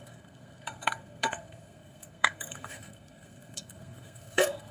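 Metal tools and parts being handled: a series of sharp metallic clinks and knocks, a few of them ringing briefly, the loudest about four and a half seconds in.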